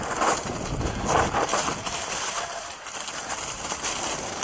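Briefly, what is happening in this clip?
Mountain bike riding downhill over a dirt trail covered in dry leaves: tyres crunching through the leaves, with rattles and knocks from the bike over bumps.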